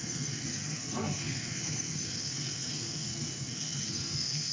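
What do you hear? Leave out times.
CNC deburring machine's spindle running steadily with a high hiss over a low rumble as the tool works the edges of a cast aluminium housing.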